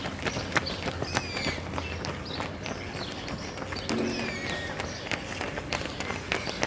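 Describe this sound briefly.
Running footsteps slapping on a paved path as runners pass, with birds chirping.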